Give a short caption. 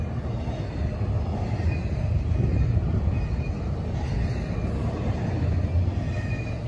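Double-stack intermodal container cars of a freight train rolling past at about 50 mph.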